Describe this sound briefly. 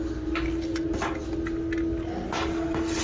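Shop ambience with a steady low hum and a few light clicks and knocks from shoes being handled.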